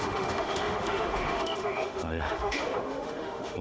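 Outdoor background ambience with birds chirping, small high chirps over a steady low hum.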